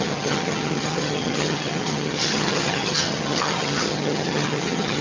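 Hand-milking a cow: steady rhythmic squirts of milk hissing into a metal bucket already partly full of frothy milk.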